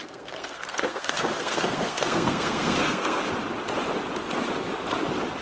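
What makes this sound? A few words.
dog splashing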